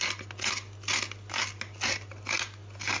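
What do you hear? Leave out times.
Black pepper grinder with a glass bottle being twisted by hand.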